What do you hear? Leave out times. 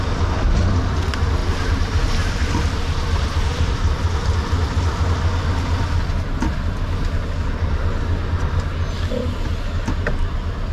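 Scania S770's V8 diesel engine running steadily at low revs, a deep even drone, with a few light knocks and clicks.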